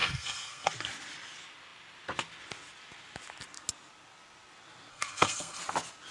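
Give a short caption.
Pages of a thick paperback book being turned by hand: soft paper rustling with a few sharp page flicks.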